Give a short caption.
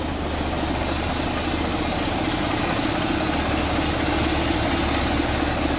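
Diesel locomotive engine working steadily under power at the head of a passenger train, heard from an open carriage window along with rail and wind noise.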